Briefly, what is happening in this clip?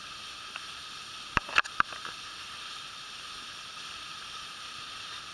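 Steady hiss of water spray falling down a wet cave shaft.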